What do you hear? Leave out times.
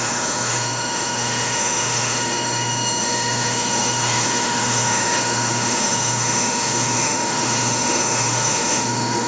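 Table saw running steadily while a long sheet panel is fed through the blade, its motor whine holding one pitch.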